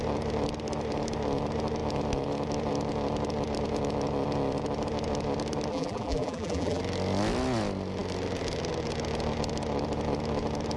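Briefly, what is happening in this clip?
Jr. dragster's single-cylinder engine running steadily at low speed, heard close on the car, with four brief dips and rises in engine speed.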